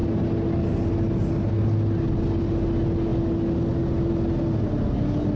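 Volvo B7TL double-decker bus's engine cooling fan wailing with a steady, fairly high drone over the engine and road rumble as the bus drives, heard inside the bus; the pitch dips slightly about four and a half seconds in. The fan runs like this whether or not the engine is hot, a fault the uploader says is going around the fleet.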